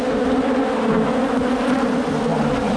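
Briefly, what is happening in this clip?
A swarm of honeybees buzzing in a steady, dense hum, many bees flying right around the microphone above opened hive boxes.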